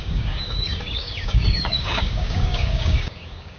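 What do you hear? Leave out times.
Chickens clucking in short calls.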